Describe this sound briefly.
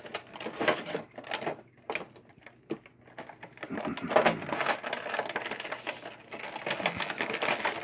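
A cardboard toy box being opened and unpacked. A few scattered taps and clicks come first.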